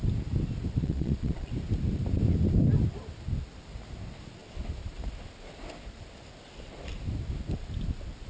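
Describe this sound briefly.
A horse stepping and shuffling in loose sand: dull, low hoof thuds that come in irregular surges.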